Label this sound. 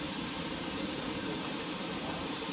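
steam locomotive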